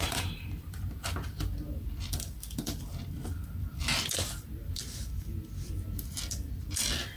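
Tarot cards being handled and slid over a wooden tabletop: faint scattered taps and scuffs of card stock on wood, with a few sharper clicks.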